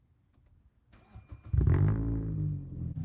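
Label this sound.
car engine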